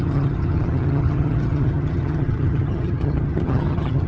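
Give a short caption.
Motorhome engine and road noise heard from inside the cab while driving: a steady low drone.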